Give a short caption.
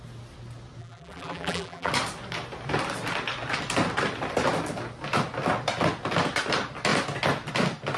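Loose metal nuts rattling and knocking around inside a Polaris Trans Sport snowmobile's plastic fuel tank as it is tipped and shaken, scouring loose the old deposits soaking in kerosene in the bottom.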